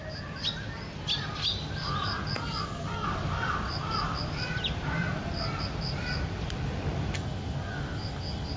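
Birds calling outdoors: a high chirp repeated about five times half a second in short runs, with a cluster of lower, wavering calls about one and a half to two and a half seconds in, over a steady low rumble.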